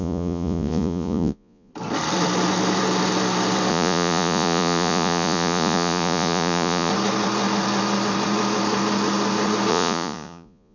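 Black+Decker countertop blender motor running steadily, puréeing cooked cape gooseberries in syrup, then winding down near the end as it is switched off.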